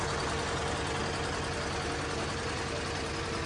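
Inboard engine of a wooden river ferry boat running steadily.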